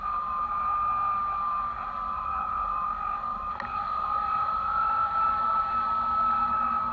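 Wind rumbling over the microphone of a kite-borne camera, with a steady high whine throughout and one sharp click a little under four seconds in.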